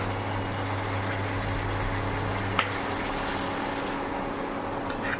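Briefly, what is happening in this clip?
Fish curry simmering and sizzling in a thick, oily masala gravy in a wok, with a few light clicks of a metal spatula against the pan as the pieces are turned, over a steady low hum.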